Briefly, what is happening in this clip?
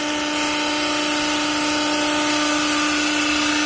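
Vertical hydraulic baler's power unit running with a steady motor-and-pump hum.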